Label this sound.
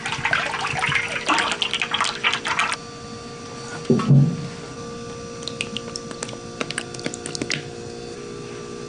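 pouring oil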